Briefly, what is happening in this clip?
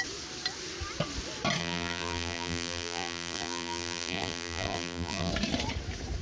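Chopped okra sizzling in a metal cooking pot, with sharp clinks of a steel ladle striking the pot as it is stirred.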